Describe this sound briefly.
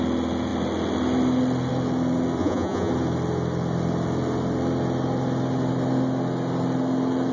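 Cessna 182 single-engine piston engine and propeller at full takeoff power, heard from inside the cockpit: a loud, steady drone through the takeoff roll, liftoff and climb.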